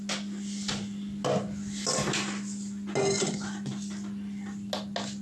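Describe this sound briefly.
Glass bowls and kitchenware clinking and knocking as they are handled, with short separate clinks scattered through.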